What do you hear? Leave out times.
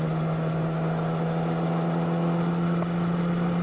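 Yamaha YZF-R6 RJ11 inline-four through an SC-Project exhaust. The engine note falls steadily as the bike slows, with a few brief throttle blips.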